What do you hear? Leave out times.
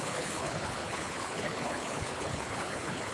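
Steady rushing of water from a mountain waterfall and its rocky stream.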